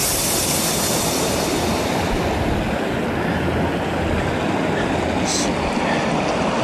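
Shallow canyon creek running over rocks and boulders, a steady rushing of water.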